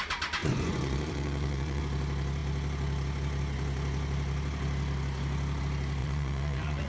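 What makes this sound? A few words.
motorcycle engine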